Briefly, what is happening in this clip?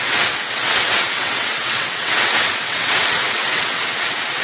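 Laser cutting machine running.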